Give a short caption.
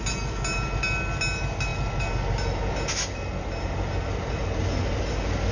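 A passenger train passing at speed.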